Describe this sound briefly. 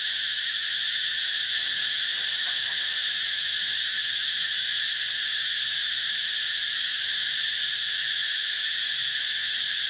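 A loud insect chorus buzzing steadily without a break, a high even drone with no pauses, and faint short calls now and then underneath.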